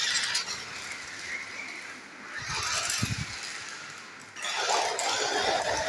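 Battery-powered double-roll RC stunt car's electric drive motors running as it drives and spins on a hard floor, surging louder about halfway through and again near the end.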